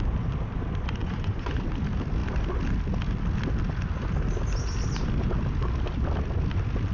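Wind buffeting a handlebar-mounted camera's microphone as a bicycle rolls along a trail, with a steady low tyre rumble and small rattling clicks from the bike over the path surface.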